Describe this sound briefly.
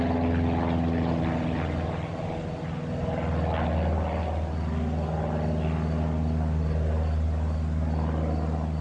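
Cessna 172 Skyhawk single-engine propeller plane flying over.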